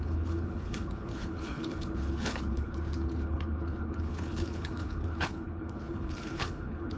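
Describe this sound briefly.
Handheld electric cutting tool running with a steady low buzz as its reciprocating blade cuts through thick EVA foam floor tiles, with scattered clicks and scrapes of the blade in the foam.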